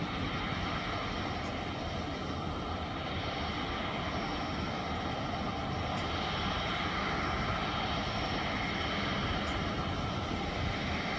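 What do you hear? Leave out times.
Airbus A350's Rolls-Royce Trent XWB turbofan engines running at taxi power.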